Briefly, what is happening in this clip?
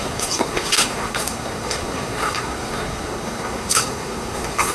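Close-up chewing of a mouthful of Italian sub sandwich with dill pickle potato chips in it.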